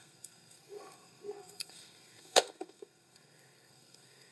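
A single sharp knock about two and a half seconds in, followed closely by two lighter clicks, against quiet room sound.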